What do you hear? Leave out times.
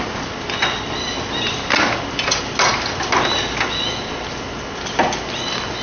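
Clear plastic condensate hose being handled and fed under a garage door: irregular clicks, taps and rustles of the tubing against the door and the concrete floor.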